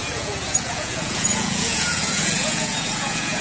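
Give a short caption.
Busy street ambience: motorcycle engines passing close by over the babble of people talking.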